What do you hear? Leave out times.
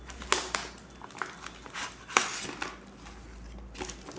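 Paper envelope rustling and crinkling as a plastic page of cardboard coin holders is slid out of it and handled, with a handful of sharp light clicks and taps.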